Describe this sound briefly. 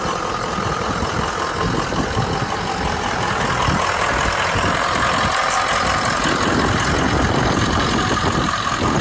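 Ford Super Duty pickup truck's engine idling steadily, with gusts of wind buffeting the microphone.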